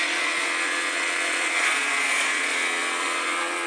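Ducati Panigale V4S's V4 engine pulling hard under acceleration, its pitch climbing. About two seconds in the pitch drops suddenly as it shifts up a gear, then climbs again.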